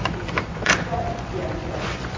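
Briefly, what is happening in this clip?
A nylon zip tie ratcheting as it is pulled tight around a cable.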